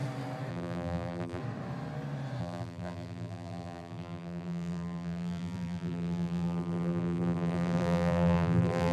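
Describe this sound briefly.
Racing sport motorcycles lapping a circuit: one bike's engine note falls and fades as it pulls away.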